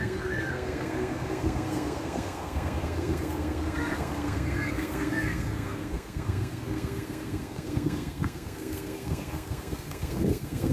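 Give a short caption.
Wind buffeting a handheld camera's microphone, a steady low rumble, with faint distant voices wavering over it.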